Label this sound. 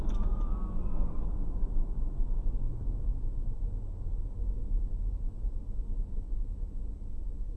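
car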